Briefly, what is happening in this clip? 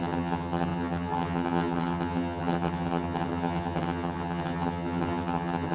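Engine-driven rice thresher running steadily while threshing, a loud, even mechanical drone with a constant hum.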